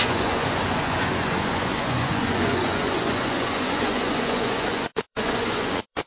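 Steady street traffic noise picked up while walking along a roadside pavement. It cuts out abruptly to silence for a split second several times near the end.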